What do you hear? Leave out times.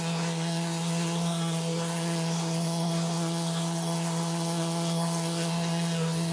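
Electric random orbital sander running steadily as its pad sands the carved wooden back of a guitar body.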